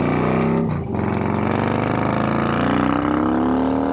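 Victory motorcycle's 1800cc V-twin engine under hard throttle. It revs up, drops briefly about a second in as it shifts up a gear, then climbs steadily in pitch again through the next gear.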